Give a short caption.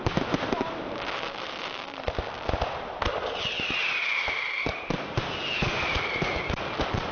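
Large fireworks display: a dense run of bangs and crackling reports.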